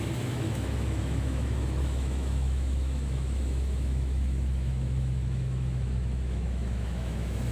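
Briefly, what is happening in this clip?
An engine running steadily, a continuous low rumble with a deep hum.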